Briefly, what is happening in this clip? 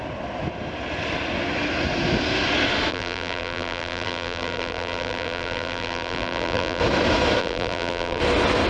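A Boeing 777-300ER's two GE90-115B turbofan engines spooling up for takeoff.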